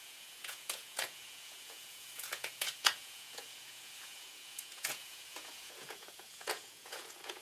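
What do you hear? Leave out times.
Dried squid (surume) being torn into strips by hand.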